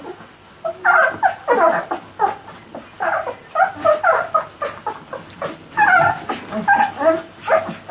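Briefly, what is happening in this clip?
Newborn puppies whimpering and squeaking.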